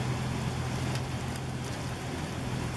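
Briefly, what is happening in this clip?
Torrential rain pouring down, with car engines running and tyres splashing through deep flood water on the road.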